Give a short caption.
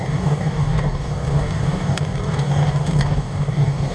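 Steady wind and road noise on a bicycle-mounted camera riding a rain-soaked road: a constant low rush with road-bike tyres running through surface water. A few light knocks from bumps come through.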